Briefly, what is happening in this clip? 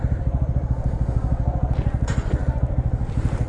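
Motorcycle engine running at low speed with a steady, rapid exhaust beat as the bike rolls slowly.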